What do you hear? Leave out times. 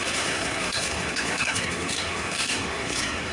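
Camera shutters clicking: one short burst.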